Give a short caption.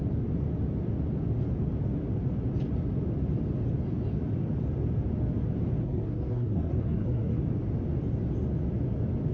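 Steady cabin noise of a Boeing 787-9 at cruise, heard from a window seat: the low rumble of its Rolls-Royce Trent 1000 turbofans and the rush of air around the fuselage.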